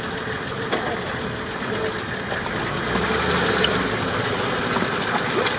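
Nissan Patrol's engine running as the 4x4 works through deep mud, growing louder and heavier about three seconds in as it pulls forward.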